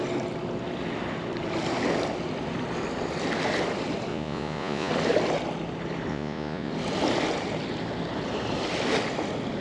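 Small river waves lapping and breaking on a sandy bank, a swell of splashing every couple of seconds, with wind on the microphone and a faint steady low hum underneath.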